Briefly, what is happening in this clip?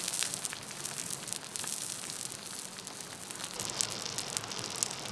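Bakdae (tonguefish) fillets sizzling and crackling in oil on a hot griddle.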